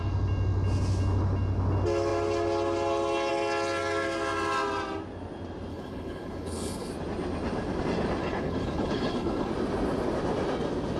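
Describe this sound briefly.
Freight locomotive air horn at a grade crossing: a short blast.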